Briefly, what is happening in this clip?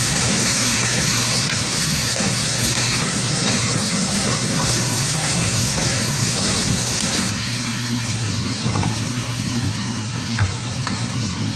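Cubed potatoes and bell peppers sizzling in an aluminium wok as a wooden spatula stirs them.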